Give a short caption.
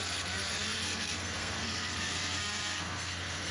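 Several 110cc single-cylinder four-stroke pit bike engines running at once around the motocross track, blending into a steady drone with wavering engine pitch.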